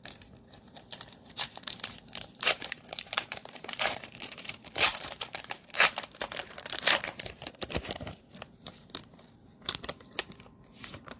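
Cellophane wrapper of a trading-card cello pack crinkling as it is torn open by hand: a dense run of sharp crackles that thins out in the last few seconds.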